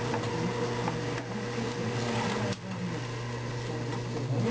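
Drill press motor running with a steady hum as the bit is fed into a metal block held in a drill-press vise. The sound drops suddenly and turns quieter a little under three seconds in.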